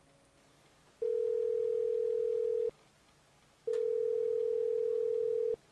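Telephone ringback tone heard in the handset: two rings of a steady two-note hum, each lasting a little under two seconds, with a short silence between, the line ringing at the other end while the caller waits for an answer.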